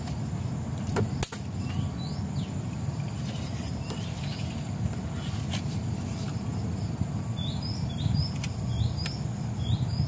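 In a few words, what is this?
insects and birds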